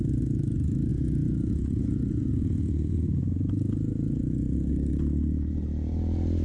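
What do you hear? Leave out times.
Trail motorcycle engine running while riding.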